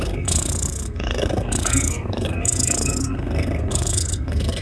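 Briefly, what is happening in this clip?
Sleeping cat purring.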